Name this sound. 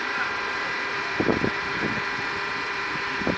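brick machine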